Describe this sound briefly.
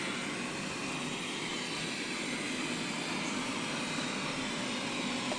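Wyze robot vacuum running on carpet: the steady whir of its suction fan and brushes.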